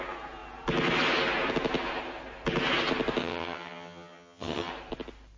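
Gunfire on a war-film soundtrack: three loud bursts of machine-gun fire, each starting sharply and fading away in a long echo, about a second and a half to two seconds apart, followed by a few quieter scattered shots.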